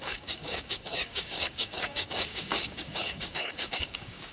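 Scissors snipping through a horse's braided mane: a quick, irregular run of short crisp cuts, several a second, with one sharper click near the end.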